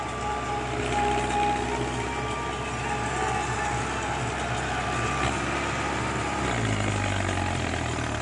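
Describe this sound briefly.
Mahindra Arjun 605 tractor's diesel engine labouring under a heavy load, pulling two sugarcane-laden trailers. The engine speed rises and falls several times.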